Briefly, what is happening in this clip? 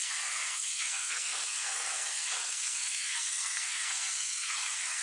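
High-pressure washer jet blasting water into a raw whole chicken and the concrete beneath it: a loud, steady spray hiss, with the splatter underneath it rising and falling as the jet tears at the meat.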